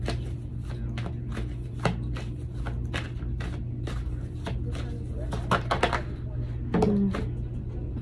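Tarot cards being shuffled and handled: a run of short, sharp card clicks and flicks, bunching together about six seconds in, over a faint steady low hum.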